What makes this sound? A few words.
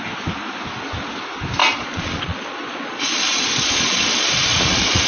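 spray can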